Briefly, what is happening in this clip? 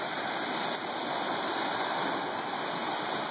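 Ocean surf washing over shoreline rocks: a continuous rushing wash of water that swells and eases gently.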